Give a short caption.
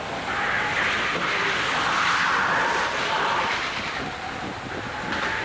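Go-kart engine running hard, heard from onboard the kart with a rush of wind and tyre noise; its note drifts up and down and the sound swells and eases as the kart accelerates and slows through the corners.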